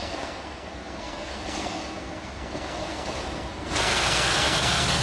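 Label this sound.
diesel locomotive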